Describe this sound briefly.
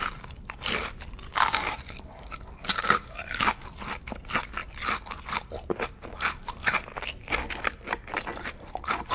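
Close-miked biting and chewing of crispy battered onion rings: a dense, continuous run of crunches with chewing between them.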